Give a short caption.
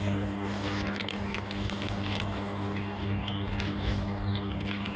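Cats crunching dry kibble.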